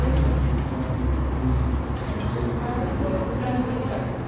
stere-atmo-schoeps-m-s-office
indoors office sounds empty space
indoors, office, sounds